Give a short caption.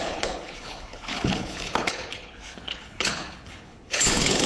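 Elephant Pro 24 kg corded electric demolition hammer breaking up a concrete slab. It runs in three long bursts with quieter pauses between them.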